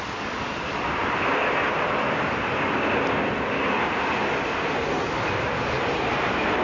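Jet engines of a four-engined Boeing 747-400 climbing out after takeoff: a steady rushing noise that grows louder about half a second in and then holds.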